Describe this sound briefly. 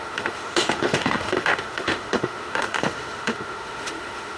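Handling noise on the guitar and small hardware.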